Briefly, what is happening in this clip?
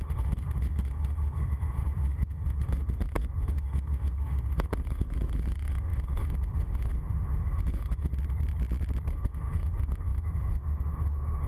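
Wind buffeting the microphone of a camera on a road bicycle speeding downhill: a loud, steady low rumble.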